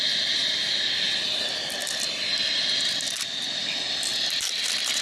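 Steady rushing noise of the burner heating a pressure cooker, over a steady high insect chirr, with a few light clicks and taps in the second half.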